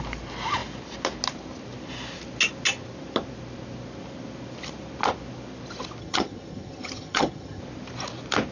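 Panini Prizm football cards being flicked one at a time from the front to the back of a hand-held stack: short sharp snaps of stiff card, irregular at first, then about one a second.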